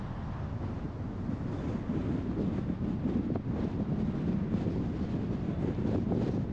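Car driving along a street: a steady low rumble of road and engine noise, with wind buffeting the microphone.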